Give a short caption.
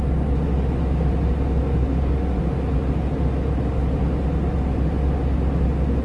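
Steady low drone of an airliner cabin in cruising flight.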